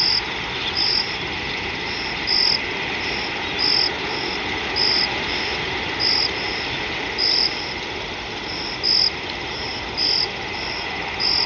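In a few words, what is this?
insect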